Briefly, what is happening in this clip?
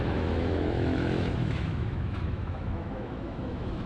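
Road traffic passing close by.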